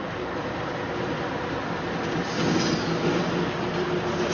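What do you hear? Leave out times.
ALCo RS32 diesel locomotives running as they pull a freight train past, growing louder as they approach.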